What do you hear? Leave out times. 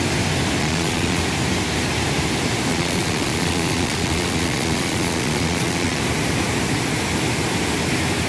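Steady rush of water from a waterfall and rocky rapids.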